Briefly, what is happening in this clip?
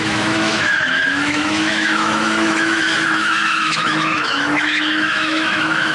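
A car doing donuts, its engine held at high revs while its tyres screech without a break. The revs dip briefly a few times and climb back up.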